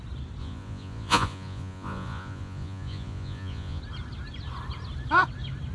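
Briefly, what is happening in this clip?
Tennis ball launcher firing a tennis ball into a man's back at close range.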